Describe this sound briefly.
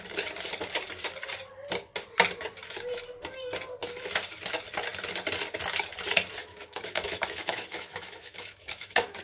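Hand whisk beating a runny batter of eggs, sugar and oil with candied fruit in a plastic bowl: fast, uneven clicking and tapping of the whisk against the bowl, with the wet slosh of the mixture.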